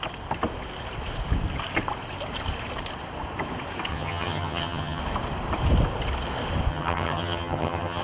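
Wind buffeting the microphone over water lapping against a kayak hull, with low gusts, the strongest about five and a half seconds in, and scattered light clicks and taps.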